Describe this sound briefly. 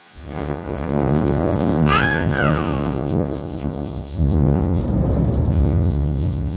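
Two long, deep rolling rumbles.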